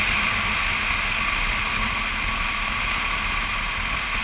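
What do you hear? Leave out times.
Wind and road noise of a BMW Z4 Coupé on the move, picked up by a camera mounted on the outside of the car.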